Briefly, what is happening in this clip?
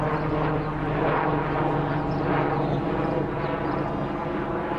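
A steady engine drone that slowly fades.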